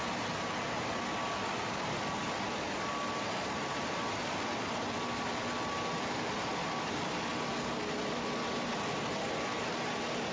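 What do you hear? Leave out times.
Hydraulic single-spindle veneer peeling lathe running while it peels face veneer. It makes a loud, steady machine noise with a constant whine through it.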